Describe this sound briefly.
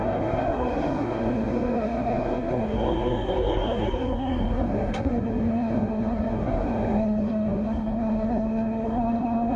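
BMW E30 325i's 2.5-litre straight-six race engine at full load, heard onboard. Its pitch climbs through the revs and drops at each gear change several times.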